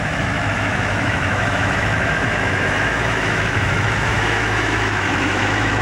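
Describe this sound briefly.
Land Rover engines driving off-road along a muddy track: a steady low engine drone that rises slightly.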